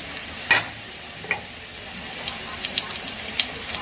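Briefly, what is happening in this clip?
Oil sizzling steadily in a stainless steel wok while a metal spatula stirs and scrapes chopped aromatics, with sharp metal-on-metal clinks of the spatula against the wok now and then.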